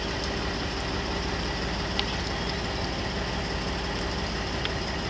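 Vehicle engine idling steadily: a low, even rumble with a faint steady hum over it, and a few faint sharp clicks.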